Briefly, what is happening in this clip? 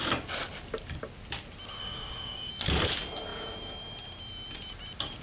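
Electric drill used as a screw gun.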